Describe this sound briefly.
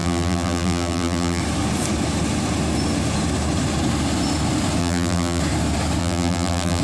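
Preet 987 combine harvester running under load while cutting and threshing rice, a steady diesel-engine and machinery drone that grows slowly louder as it comes closer.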